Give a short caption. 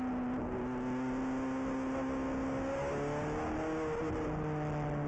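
Ferrari F430 GT race car's V8 engine heard loud from inside the cockpit at racing speed, its pitch repeatedly climbing and dropping as the driver accelerates, shifts gears and brakes through the corners.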